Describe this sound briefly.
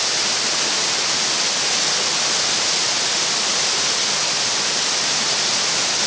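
Small cascades of a rocky creek spilling over low stone ledges into a pool: a steady rushing hiss of water that stays even throughout.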